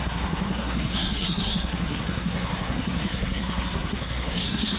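Insects trilling in short high bursts about once a second, with a bird giving a quick three-note falling call twice and a few soft low whistles, over a steady low pulsing hum.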